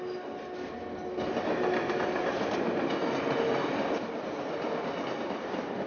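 A train passing close by, rumbling with wheel clatter. It swells about a second in and is loudest until about three and a half seconds in.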